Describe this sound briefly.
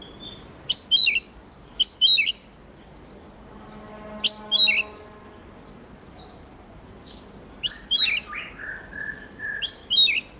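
Oriental magpie-robin singing.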